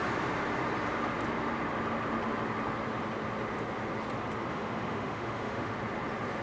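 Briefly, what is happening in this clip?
Steady road and engine noise heard from inside a moving car.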